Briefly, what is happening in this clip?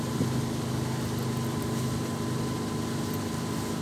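Boat engine running with a steady low drone, heard from on board, with a thin steady whine above it.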